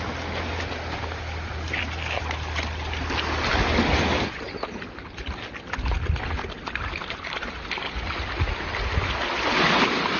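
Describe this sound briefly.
Small sea waves washing and foaming over a pebble shore, with the splashing of a dog wading through the shallow water.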